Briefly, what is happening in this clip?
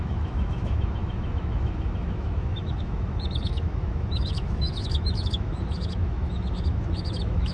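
Young chicks peeping.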